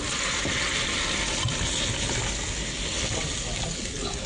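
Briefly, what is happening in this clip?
Braised pork belly in thick soy-braising sauce bubbling in a clay pot, with sharp pops of bursting bubbles.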